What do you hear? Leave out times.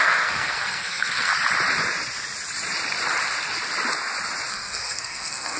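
Small waves washing up on a pebble beach.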